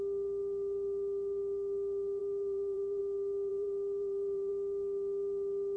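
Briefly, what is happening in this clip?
Television test-pattern tone: a single steady pure tone held without change.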